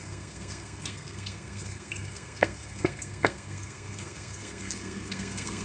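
Fish frying in hot oil: a steady sizzle with small crackles, getting louder near the end as a flour-coated fish goes into the oil. Three sharp clicks a little past the middle.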